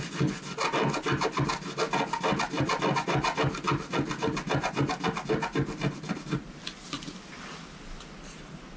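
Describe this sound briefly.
Wooden scratch stylus scraping the black coating off a scratch-art card in quick, short, repeated strokes.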